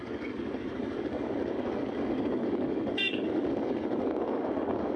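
Steady road and wind noise of a vehicle travelling on a wet road, with one short horn toot about three seconds in.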